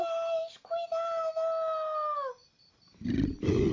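Long drawn-out high wailing cries that fall in pitch and stop about two and a half seconds in. After a brief pause, a loud, rough roar for the attacking T-Rex starts.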